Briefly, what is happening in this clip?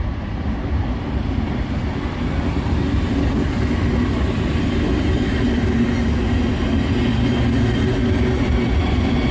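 Siemens Desiro HC electric multiple unit (class 462) pulling into the platform, growing louder as it approaches.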